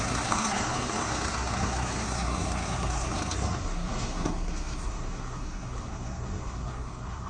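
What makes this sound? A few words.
tractor engine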